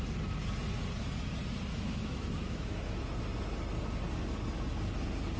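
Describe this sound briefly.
1992 Cadillac Brougham's V8 engine idling steadily, a low even rumble.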